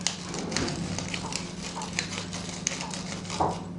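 Hand-held pepper mill grinding black peppercorns: a fast, irregular run of dry crackling clicks as the top is twisted back and forth.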